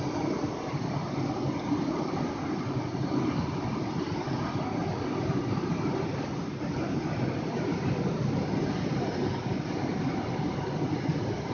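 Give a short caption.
Steady rushing of a mountain stream and its small falls, an even noise with no clear tone that holds without break.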